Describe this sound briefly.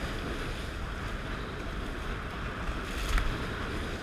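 Water rushing and splashing along the hull of a Dart 18 catamaran under sail, mixed with wind on the microphone: a steady rushing hiss.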